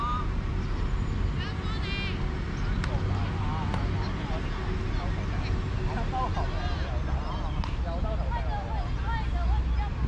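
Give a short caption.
Scattered distant voices of softball players calling out across an open field, over a steady low background rumble.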